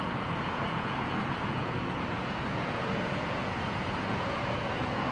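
Model railroad freight cars rolling past on the track, a steady rumble of wheels on rail.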